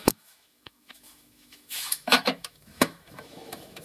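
Metal tin cans knocking and clinking together in a kitchen cupboard as an item is put back among them: a sharp knock early, then a burst of several knocks and clatter about two to three seconds in.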